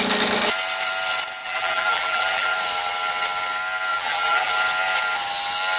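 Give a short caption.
Wood-turning tool cutting into the rim of a chestnut blank spinning on a lathe.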